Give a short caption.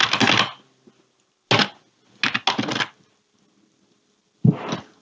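Computer keyboard typing.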